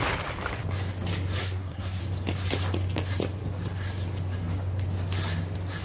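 A rake scraping over the crushed-stone patio base in several irregular strokes, over a steady low hum.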